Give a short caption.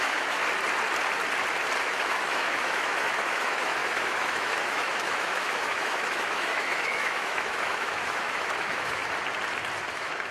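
Concert-hall audience applauding steadily after the orchestra's last note dies away.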